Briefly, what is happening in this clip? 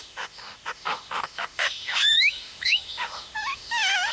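Javan myna calling in a long varied run of quick chirps, whistled glides and harsh squawks, broken by a few short pauses.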